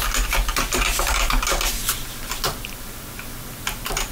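Typing on a computer keyboard: quiet, irregular keystrokes, busiest in the first three seconds and thinning out toward the end.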